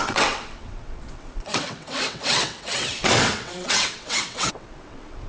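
Plastic door-handle trim cover on a BMW E90 rear door card being pried and worked loose: a series of plastic scrapes and rubs, the loudest about three seconds in, then a few quick clicks.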